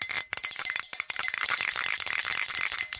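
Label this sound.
aerosol can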